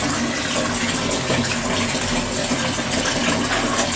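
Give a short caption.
Water splashing in a plastic basin as snails are scrubbed and rinsed by hand.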